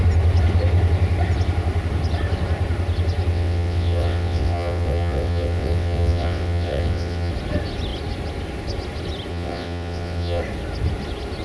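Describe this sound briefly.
Distant diesel locomotive engine rumbling as its passenger train moves off.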